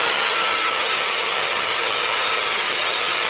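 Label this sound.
table saw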